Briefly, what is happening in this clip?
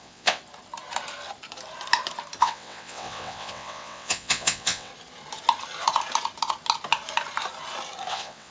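Metal spoons scraping and tapping inside a tin can of tomato paste and against a stainless steel pot as the thick paste is scooped out and stirred into tomato sauce.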